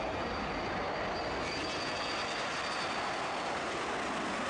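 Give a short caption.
Boeing 737-200 jet's Pratt & Whitney JT8D engines at takeoff power during the takeoff run and liftoff.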